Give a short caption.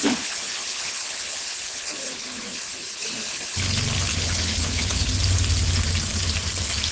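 Whole small carp sizzling steadily as they deep-fry in hot oil in a wok.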